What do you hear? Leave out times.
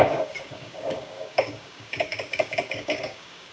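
Kitchen handling noise off camera.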